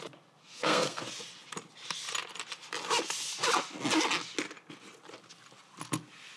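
Zipper of a small semi-hard zippered carrying case being pulled open in several short noisy strokes, the loudest about half a second in, with a few clicks and knocks of the case being handled.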